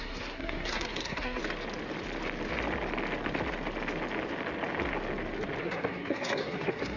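Fat-tyre bicycle (WaltX Dune 1) rolling fast downhill over a loose gravel and dirt track: steady crunching and crackling of the wide tyres on small stones, with rattling from the rigid bike and wind rumbling on the microphone.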